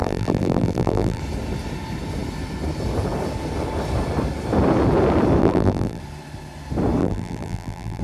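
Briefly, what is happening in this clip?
EP20 electric locomotive with the 'Strizh' express train passing: a loud, noisy rush of the train that swells and fades several times.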